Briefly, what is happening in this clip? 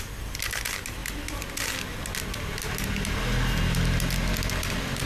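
A plastic 3x3 Rubik's cube being twisted by hand: quick, irregular clicking and clacking as its layers turn, over a low steady hum.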